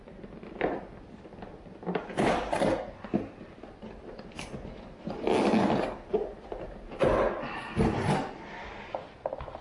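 Long cardboard box being handled and its lid opened: a series of knocks and thuds from the cardboard, with a longer scraping rustle about five to six seconds in and a sharp thump just after seven seconds.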